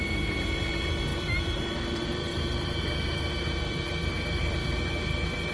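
Echo 58V electric trimmer powerhead driving a geared outboard lower unit, running steadily with a high-pitched electric-motor whine. Its pitch dips briefly about one and a half seconds in.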